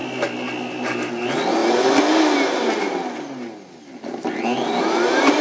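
High-powered countertop blender running on a thick avocado dressing, its motor pitch rising and falling twice as the speed dial is turned up and back down. The thick mix is not blending smoothly, 'one stubborn avocado'.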